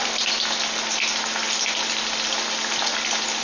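Vella cheedai, balls of rice-flour and jaggery dough, deep-frying in hot oil in a kadai: a steady sizzle with scattered small crackles and pops, the vigorous bubbling of a freshly added batch.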